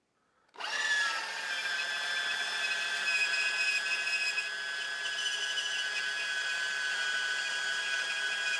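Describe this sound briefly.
Makita cordless portable bandsaw with a standard 18-teeth-per-inch blade cutting through 40 x 40 mm box section with a 2.5 mm wall, running with a steady whine.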